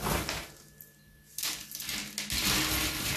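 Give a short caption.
Hands scooping dry, coarse bark orchid mix out of a plastic tub and spreading it on a table: the bark chips rustle and clatter in several spells with short pauses between.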